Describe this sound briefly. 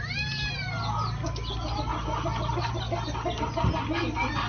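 Chickens clucking and calling again and again, over a low steady hum.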